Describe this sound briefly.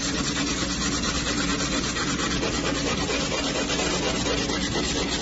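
Food-prep handling at a kitchen counter: stretches of scratching and rubbing.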